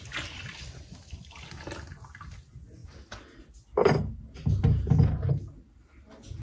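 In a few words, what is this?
pouring water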